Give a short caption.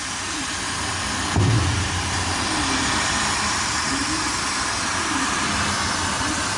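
CNC plasma cutter's torch cutting steel plate: a loud, steady hiss of the plasma arc and its air jet.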